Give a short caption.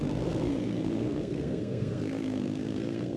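Motocross sidecar outfits' engines running hard on the track, their pitch rising and falling as the riders rev and ease off, with more than one engine heard at once.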